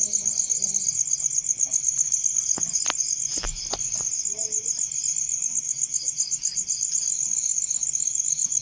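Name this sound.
insects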